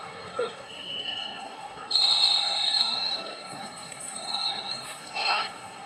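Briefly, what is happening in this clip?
Referees' whistles in a busy wrestling arena.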